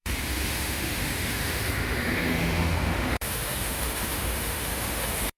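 Fountain jets spraying and splashing into a basin, with a car driving past close by. The sound breaks off abruptly about three seconds in. It resumes as the steady rush of many jets falling into a large pool, then stops short.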